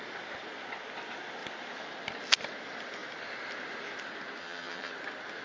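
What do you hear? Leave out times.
Steady hum of distant road traffic, trucks including concrete mixer trucks passing along a road.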